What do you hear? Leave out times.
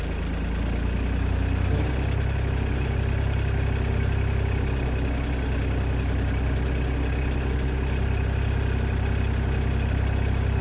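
Kubota tractor's diesel engine running steadily while driving.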